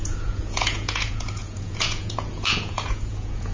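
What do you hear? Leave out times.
A spoon scraping thick ground chutney out of a stainless-steel mixer-grinder jar: irregular light scrapes and taps against the metal.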